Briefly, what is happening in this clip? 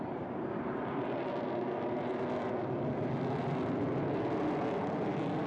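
Avro Vulcan's four Rolls-Royce Olympus turbojets running loud as the delta-wing bomber flies past and banks away.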